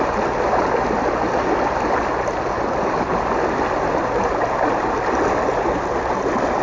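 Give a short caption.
Steady rushing of flowing river water, churning at the bank.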